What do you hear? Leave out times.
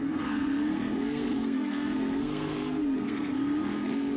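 Twin-turbo Corvette C6 drift car's swapped 5.3-litre V8 running hard, its revs rising and falling again and again as it drifts, with tyres squealing.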